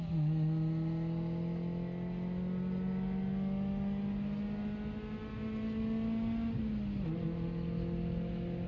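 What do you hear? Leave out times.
Car engine heard from inside the cabin under hard acceleration on a race track, its pitch climbing steadily through each gear.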